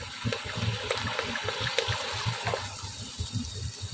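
Chili sauce poured in a thin stream from a bottle into a metal kadai of spiced chicken, a steady trickle that fades out about three seconds in.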